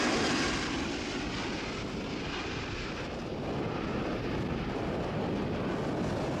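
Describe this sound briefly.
A Delta Airbus A330-300's two Pratt & Whitney PW4000 turbofans at takeoff thrust as the jet lifts off.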